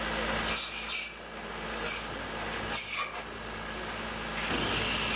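Olive harvesting machine running: a steady low hum under a rasping mechanical noise that surges briefly about a half, one and a half and two and a half seconds in, then rises and holds from about four and a half seconds in.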